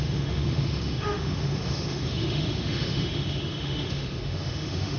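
Steady low background rumble, with a few faint thin high tones about halfway through.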